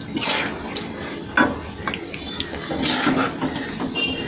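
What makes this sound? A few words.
spoon and pan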